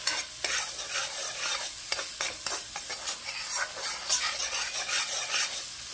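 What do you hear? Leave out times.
Metal spoon stirring and scraping through curry sauce in a pot, with many quick strokes over a steady sizzle as the curry base fries, its oil separated.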